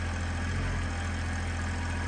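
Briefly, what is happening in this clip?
Compact tractor engine running steadily, its low note stepping up and down several times as the tractor works with its pallet forks, lifting a log.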